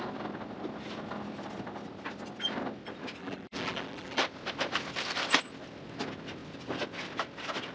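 Clicks, knocks and scraping of a sheet-metal ceiling panel being raised on a drywall lift and worked up into place by hand; the knocks come sharper and more often in the second half.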